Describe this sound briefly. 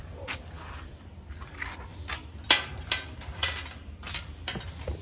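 Irregular clicks and knocks of a rusty steel gate being handled and opened.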